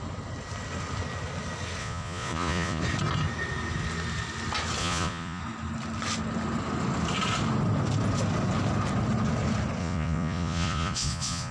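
Heavy tractor tyre on its steel rim being rolled and laid flat on the ground, with a couple of loud thuds about two to three seconds in and a few lighter knocks later, over a steady mechanical hum.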